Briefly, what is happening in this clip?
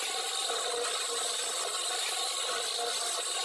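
Drill press boring into a wooden block: a dense, noisy grinding whir.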